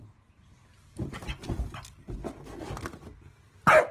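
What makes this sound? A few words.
dog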